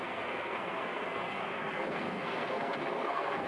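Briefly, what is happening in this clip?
Tank engines and tracks running in a steady, dense din.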